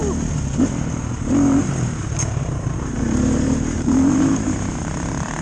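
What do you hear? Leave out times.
Dirt bike engine under power on a dirt trail, its pitch climbing and dropping back again and again as the rider revs and shifts.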